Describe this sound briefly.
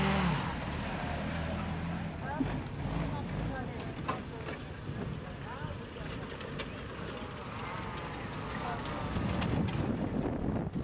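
WWII military vehicles (a Dodge weapons carrier and Willys-type jeeps with their four-cylinder engines) driving slowly past one after another, engines running at low speed.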